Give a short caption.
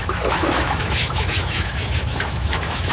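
Hand scrubber rasping over a koi pond's liner under shallow water, scrubbing off green algae in repeated strokes, with water splashing and sloshing around the hands.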